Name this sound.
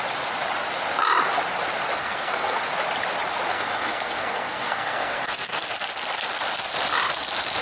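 frying sausages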